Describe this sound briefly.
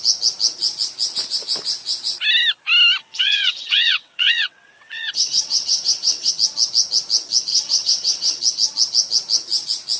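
Sooty-headed bulbul (kutilang) lure calls in the excited breeding-condition ('birahi') style used to draw small birds in: a long run of quick, repeated arching chirps.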